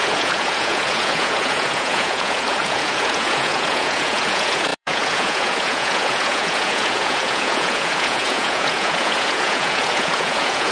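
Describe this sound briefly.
Shallow rocky stream running and splashing over stones, a steady even rush of water.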